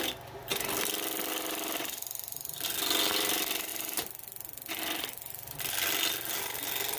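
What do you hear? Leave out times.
Gouges cutting a spinning cherry blank on a wood lathe: a continuous rough scraping hiss of wood being peeled into shavings.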